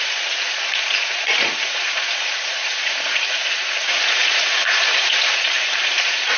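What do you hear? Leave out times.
Zucchini fritters sizzling in hot olive oil in a frying pan, a steady hiss with scattered light clicks as a fork and spoon turn them.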